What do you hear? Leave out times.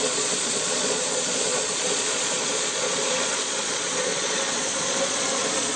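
Torch of a KASRY CNC pipe-cutting machine cutting a rotating steel pipe.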